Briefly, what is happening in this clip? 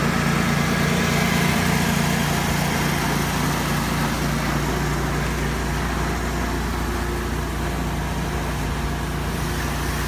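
An engine running steadily at an even speed, with a constant hum.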